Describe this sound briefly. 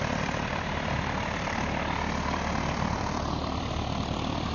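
Piper Cherokee's piston engine idling steadily.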